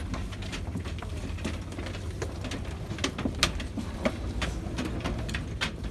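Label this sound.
ferry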